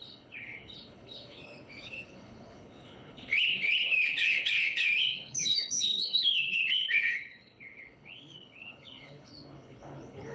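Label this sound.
magpie-robin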